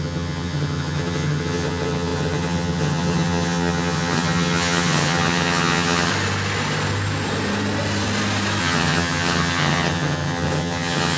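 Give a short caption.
JR Shikoku 2700 series diesel multiple unit accelerating away from a station, its diesel engines droning deeply and steadily under power.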